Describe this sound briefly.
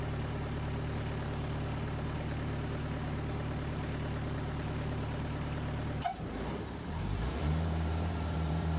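TimberKing 2000 bandsaw sawmill's engine idling steadily.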